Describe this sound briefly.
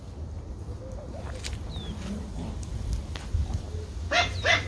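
Pomeranian puppies barking in short, high yips, in quick clusters of two or three that come again and again.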